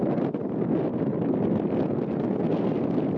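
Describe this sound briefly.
Steady wind noise buffeting the microphone, a dense low rushing that does not let up.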